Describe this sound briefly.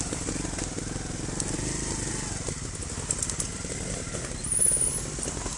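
Trials motorcycle engines idling with a fast, even ticking beat, with a few short throttle blips.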